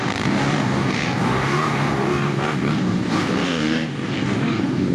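Dirt bike engine being ridden hard, its revs rising and falling in pitch.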